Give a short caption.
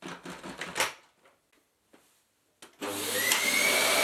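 A few knocks and clicks as the Dyson DC11's cyclone bin is handled.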